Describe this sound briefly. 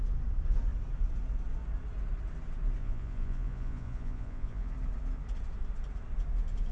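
Steady low engine and road rumble of a bus, heard from inside its cabin while driving.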